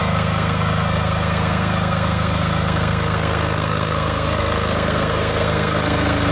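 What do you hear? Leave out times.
Varan diesel generator's small single-cylinder air-cooled diesel engine running at a steady speed, its exhaust piped into an old steel fuel tank.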